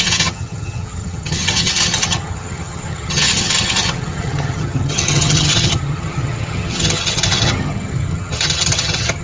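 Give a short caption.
Stick (arc) welding on a steel truck chassis rail to close a crack.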